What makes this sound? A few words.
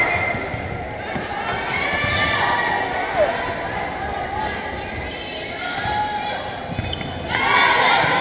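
volleyball game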